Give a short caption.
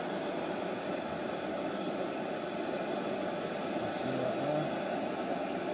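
BRS-3000T canister gas stove burning under a pot: a steady, noisy roar from the burner. It is louder than a stove of this kind should be, which the owner takes as a sign that something is wrong with this stove.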